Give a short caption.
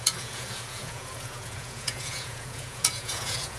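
Ginataang laing, taro leaves in coconut milk, simmering in a pan: a steady sizzling hiss with a few sharp pops, over a low hum.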